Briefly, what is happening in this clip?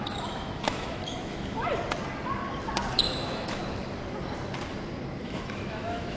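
Badminton rally: rackets hitting the shuttlecock in sharp irregular cracks, with players' footsteps and shoes on the wooden court floor and players' voices now and then, in a large sports hall.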